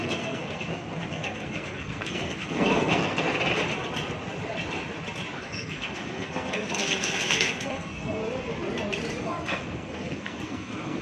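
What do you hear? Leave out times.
Busy metro station ambience: many people talking and walking, with the rolling rumble of a wheeled shopping trolley on the tiled floor, and a few louder swells along the way.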